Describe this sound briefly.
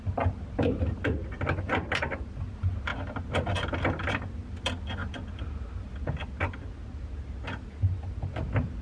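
Light metal clicks and clinks of small hardware being handled and fitted onto a steel car hood latch.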